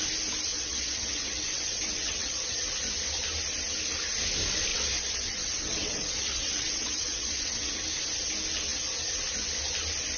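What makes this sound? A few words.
water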